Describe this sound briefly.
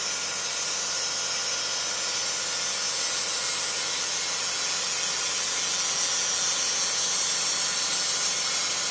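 Wood-Mizer LT80 band sawmill running and sawing lengthwise through a large log, its band blade cutting steadily with the machine's drive running.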